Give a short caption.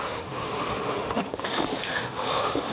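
Outdoor ambience over open grassland: a steady drone of insects.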